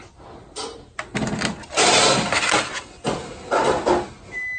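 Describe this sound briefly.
Eggs being cracked against a mixing bowl and opened by hand: a few sharp knocks with bursts of shell and handling noise.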